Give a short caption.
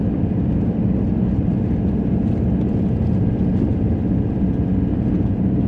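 Car interior noise while driving: a steady low hum of engine and tyres on the road, heard from inside the cabin.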